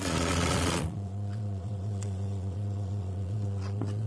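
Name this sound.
sewing machine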